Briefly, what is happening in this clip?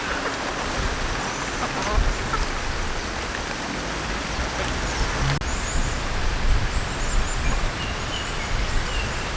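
Free-roaming chickens clucking and small birds chirping now and then over a steady background hiss.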